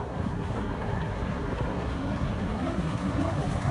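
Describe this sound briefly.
Street traffic: a vehicle rolls past on a cobbled road.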